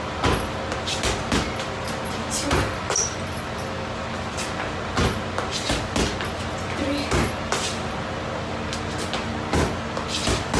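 Gloved punches and kicks landing on a hanging Everlast heavy bag: sharp thuds at uneven spacing, about one a second, some in quick pairs.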